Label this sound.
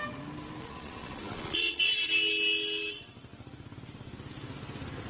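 bus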